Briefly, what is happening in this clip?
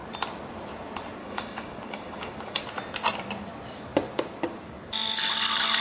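Light metallic clicks and scrapes as the guard cover is twisted off a Bamix immersion blender's shaft.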